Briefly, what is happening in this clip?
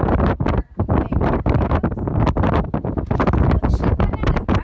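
Wind buffeting the phone's microphone in loud, uneven gusts.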